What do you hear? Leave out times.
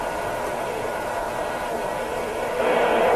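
Drake 2B receiver's speaker output as its frequency dial is tuned: faint fragments of a station's speech over steady band noise and hiss.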